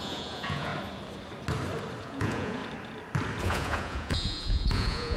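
Basketball being dribbled on a hardwood gym floor: faint bounces at first, growing louder and more regular from about halfway, a little over half a second apart.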